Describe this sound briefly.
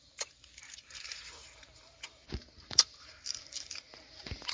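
A person biting and chewing crispy fried water snake close to the microphone: a scatter of sharp crunches and crackles.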